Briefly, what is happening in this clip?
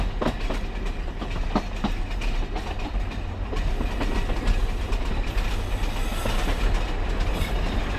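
Alishan Forest Railway train running, heard from inside a passenger car: a steady low rumble of wheels on the track with a few sharp clicks.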